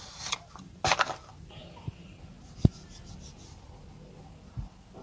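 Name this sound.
paper wrapper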